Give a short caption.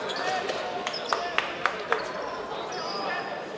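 Live basketball game sound in a large, echoing gymnasium.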